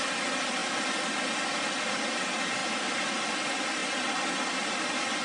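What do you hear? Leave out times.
Steady rushing roar of Purakaunui Falls, a three-tiered cascading waterfall, an even noise that does not change.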